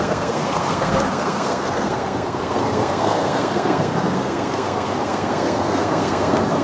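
Choppy, wind-driven lake water splashing against a concrete boat ramp and dock, mixed with gusty wind on the microphone: a steady, loud noise.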